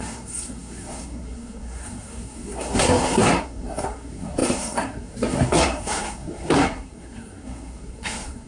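Lower kitchen cabinets being opened and shut while towels are put away: a few sharp knocks, the loudest about three, five and a half and six and a half seconds in.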